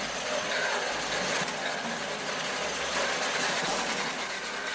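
Small tractor's engine running steadily with its rear-mounted firewood saw turning over but not cutting.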